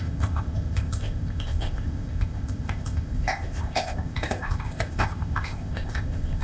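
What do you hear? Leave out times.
A Jindo dog chewing a jerky treat: faint, irregular clicks and crunches of teeth working at it, over a steady low room hum.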